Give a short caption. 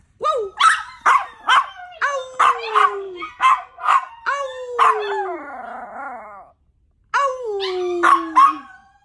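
Yorkshire terrier howling: a run of short high yaps breaking into long howls that slide down in pitch, about five howls in three bouts with short pauses between.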